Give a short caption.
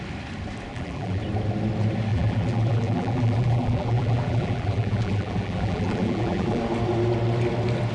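Boat engine running at a steady low hum, with water washing past the hull.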